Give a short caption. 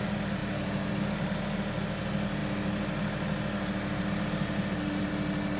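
Kioti NX6010 compact tractor's diesel engine running steadily as the tractor crawls over a rocky creek bed.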